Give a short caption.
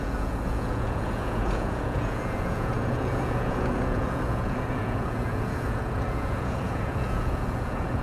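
Steady road and engine noise of a car driving, heard from inside the cabin.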